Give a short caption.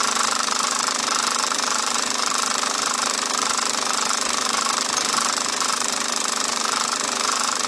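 Film projector running: a steady, rapid mechanical clatter.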